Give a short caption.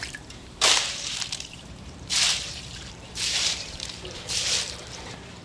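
Water sloshing and pouring and soaked rice being tipped into a plastic colander, heard as a string of short splashing, pouring bursts.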